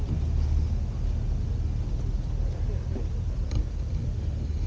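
A car engine idling with a steady low rumble.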